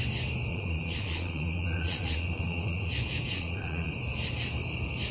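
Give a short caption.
Steady low industrial hum and rumble from a nearby metal-casting plant, carrying through the night as a noise nuisance. Over it, crickets chirp in a regular, even pulse.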